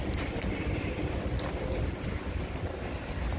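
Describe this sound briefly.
Wind buffeting the phone's microphone: a steady low rumble, with a few faint clicks from the phone being handled or from footsteps.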